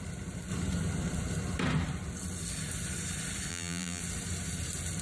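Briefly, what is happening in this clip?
Kitchen preparation sounds: a few short splashy pours of liquid and sharp clinks of bowls and utensils, spaced out over a steady low hiss.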